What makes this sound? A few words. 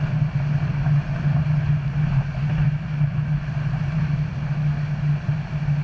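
boat motor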